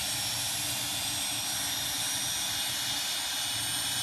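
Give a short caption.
Cessna Citation 501 turbofan jet engine starting up.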